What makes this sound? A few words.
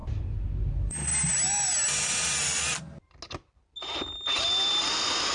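drill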